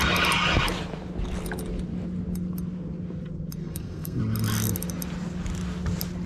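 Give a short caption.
Steady low motor hum, as from a bass boat's trolling motor, with scattered light clicks and rustle from handling a spinning rod and reel.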